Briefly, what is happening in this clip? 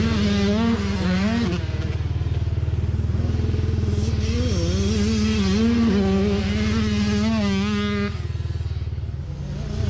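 Youth dirt bike engines revving up and down as the bikes ride past on a dirt race track, the pitch climbing and dropping over and over with throttle and gear changes.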